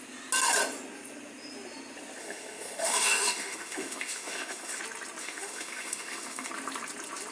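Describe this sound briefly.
Cookware clatter from a metal kadai and its lid.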